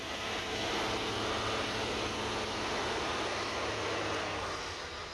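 Diesel engines of road-building machinery running steadily: a Caterpillar motor grader close by and a truck moving across the site.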